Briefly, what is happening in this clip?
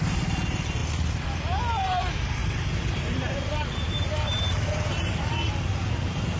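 Motor vehicles in a convoy running with a steady engine rumble. Horns toot a few times and people shout over it.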